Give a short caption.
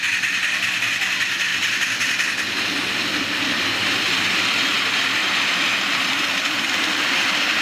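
A 5-inch gauge miniature live-steam locomotive hauling a passenger train past.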